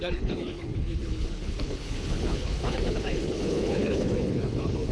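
Wind buffeting the microphone over small surf breaking and washing up the beach.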